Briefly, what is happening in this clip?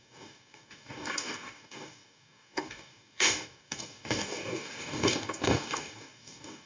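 Scattered clicks and light knocks of small parts and tools being handled and set down on a workbench.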